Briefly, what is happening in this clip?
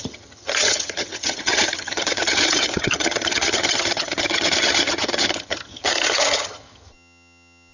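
Kitchen food-prep handling sounds: scattered light clicks and scrapes of utensils against a bowl while a mixture is stirred.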